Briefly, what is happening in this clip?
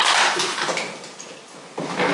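Hand rubbing and scraping strokes, like sanding or scrubbing, repeated in quick runs.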